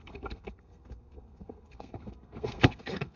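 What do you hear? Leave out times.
Black electrical tape being pulled off the roll in short, irregular pulls and wound around a spliced power cord, with the rubber cord rubbing and tapping against the workbench.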